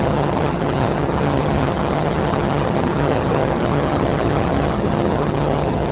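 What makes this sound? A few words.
wind noise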